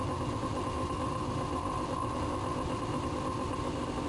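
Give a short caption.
Dirt-bike engines running at idle.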